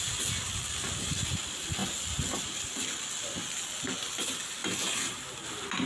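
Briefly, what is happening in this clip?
Bitter gourd and egg sizzling in a metal pan on a gas stove, with a steady hiss. A utensil stirring the pan adds irregular clicks and scrapes against the metal.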